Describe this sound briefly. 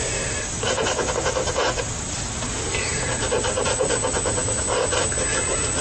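Fingers rubbing wet acrylic paint into a canvas.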